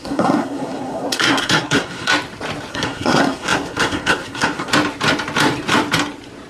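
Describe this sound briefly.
Screwdriver backing the motherboard screws out of a computer's steel chassis: runs of rapid clicking and scraping, metal on metal, with short pauses between screws.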